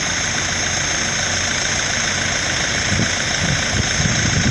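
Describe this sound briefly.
A diesel engine idling steadily with a low hum.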